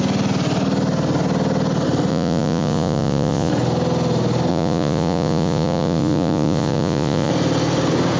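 Briggs & Stratton flathead engine of a 1997 Mastercraft 12.5 hp riding mower running steadily, its pitch wavering slightly.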